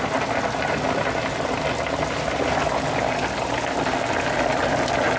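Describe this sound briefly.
Chicken broth at a rolling boil in a stainless steel pot, bubbling steadily.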